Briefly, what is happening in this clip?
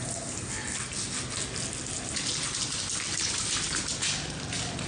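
Water jetting from a garden hose spray nozzle and splashing onto a wet tiled floor, a steady hiss with scattered splashes.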